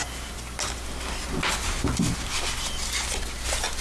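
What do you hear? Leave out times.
A stack of freshly unwrapped 1988 Fleer baseball cards being handled and squared up in the hands, giving a scatter of sharp clicks and short rustles as the card edges tap and slide together.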